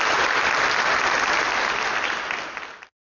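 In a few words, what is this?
audience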